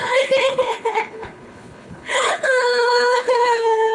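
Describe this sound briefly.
A woman crying.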